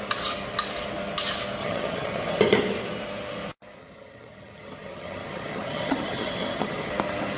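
Spatula scraping and knocking against a stainless-steel mixing bowl as egg-yolk sabayon is scraped out and folded into mascarpone, with irregular clicks and scrapes. After an abrupt cut about halfway through, a steady background hum continues with a few faint clicks from stirring.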